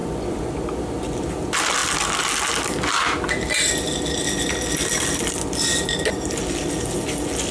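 A metal screw lid twisted off a glass mason jar about one and a half seconds in, a few sharp clinks of jar and lid, then seeds shaken out of the glass jar onto a bowl of lettuce with light rattling and clinking.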